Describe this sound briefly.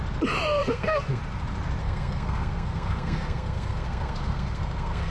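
Truck engine idling with a steady low hum.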